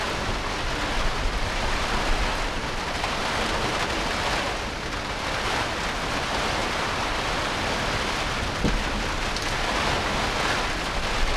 Chittaranjan Colony, Kolkata, West Bengal, India - Summer rain and storm
The mic is located on my rooftop under a tin shed. This is a typical stormy and rainy day in summer. Storm is quite common in summer. If the depression on Bay of Bengal is massive then it turns into cyclones. Every year this city face two to three cyclones, which are sometimes really massive and destructive.